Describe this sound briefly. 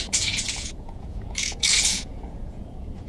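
Hands rolling and pressing a thin rope of homemade clay on a glossy paper card: short scraping, rustling strokes at irregular intervals.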